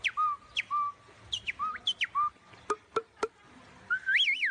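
Hand whistle through cupped hands, imitating a bird call: several sharp whistles that fall steeply in pitch and settle into a short held note. Three quick clicks come about three seconds in, and a wavering, warbling whistle follows near the end.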